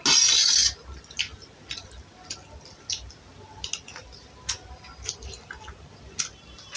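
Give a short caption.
Steel spoons clinking and scraping against a steel plate of pasta: frequent light clicks.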